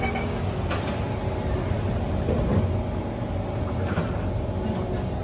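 Inside a Kawasaki C151 MRT train car, a steady door-closing warning tone stops just under half a second in and the sliding doors shut with a knock about half a second in. The train's steady hum carries on after.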